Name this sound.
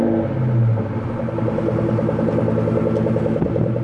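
car engine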